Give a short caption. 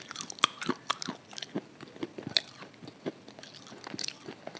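Close-miked eating sounds: a person biting and chewing a crunchy food, with many sharp, irregular crackles right at the microphone.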